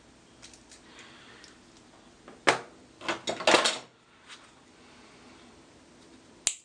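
Metal multi-tool pliers clinking against the hard bench top: a sharp clink about two and a half seconds in, a short run of clattering around four seconds, and a single sharp click near the end.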